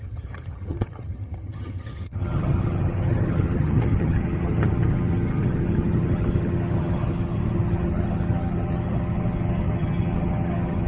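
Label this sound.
machine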